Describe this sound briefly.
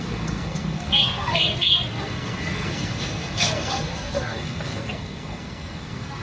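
Street traffic noise with a steady low hum and the background chatter of several people talking.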